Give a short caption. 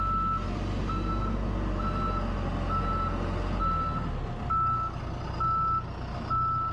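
John Deere 310L EP loader backhoe's 69 hp Tier 4 diesel running as the machine is driven about.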